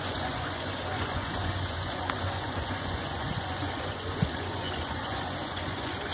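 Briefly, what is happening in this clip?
A thin jet of water pouring into a fish tank, a steady splashing trickle: the aerator return from a washing-machine pump.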